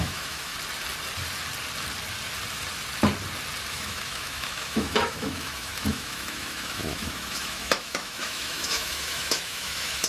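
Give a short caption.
Egg fried rice frying in a wok with a steady sizzle, a whole egg just added.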